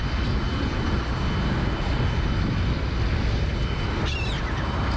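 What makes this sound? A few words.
gull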